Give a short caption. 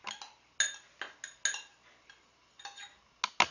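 Metal spoon scraping and clinking against the inside of a glass jar, scraping out sweetened condensed milk.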